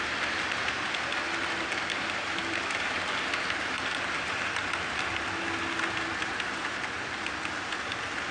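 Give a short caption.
HO scale model freight train rolling past, a kitbashed Reading N-1 2-8-8-0 locomotive built from a Proto 2000 2-8-8-2 pulling boxcars and hoppers: a steady rolling rush of wheels on the rails with many fine clicks at the rail joints.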